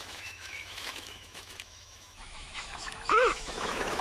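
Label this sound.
birds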